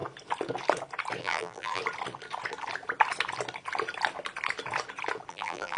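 French bulldog lapping and slurping soup from a bowl: quick, irregular wet licks and smacks, several a second.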